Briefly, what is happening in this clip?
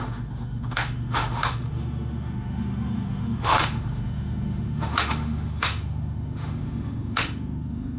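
Plastic toy train turntable being rotated by hand, clicking sharply and irregularly about a dozen times as it turns, over a steady low hum.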